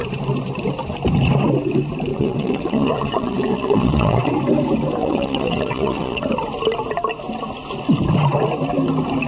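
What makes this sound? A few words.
scuba bubbles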